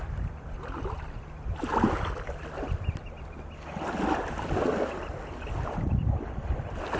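Small waves lapping and washing over the sand at the water's edge in a series of soft swishes, with wind rumbling on the microphone.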